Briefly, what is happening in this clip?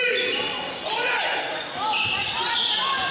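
Basketball bouncing on a hardwood gym floor during play, amid indistinct voices of players and spectators, echoing in a large gymnasium.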